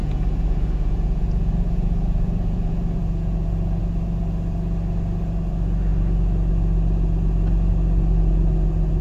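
Mercedes SLK 350 R171's 3.5-litre V6 idling steadily at about 1,000 rpm during its warm-up, heard from inside the cabin. The idle is smooth and even, with no misfire, now that the faulty ignition coil has been replaced.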